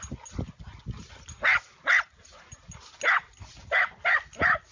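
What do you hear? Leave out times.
Dog barking.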